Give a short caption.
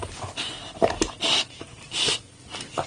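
A dog chewing and gnawing on a rubber chew toy: irregular clicks and soft crunches of teeth working the toy.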